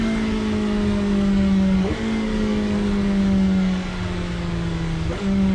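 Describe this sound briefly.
BMW M 1000 R's 999 cc inline-four through its Akrapovic exhaust: a quick rev blip.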